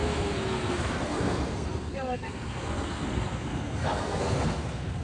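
Small waves washing up onto a sandy shore, a steady wash of surf, with wind buffeting the microphone.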